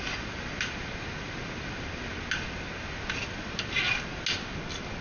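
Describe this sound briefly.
Kitchen knife cutting a green bell pepper on a plastic cutting board: a few sharp, unevenly spaced knocks of the blade on the board.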